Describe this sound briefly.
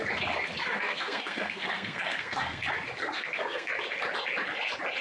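Crowd applauding: many hands clapping at once in a dense, steady patter.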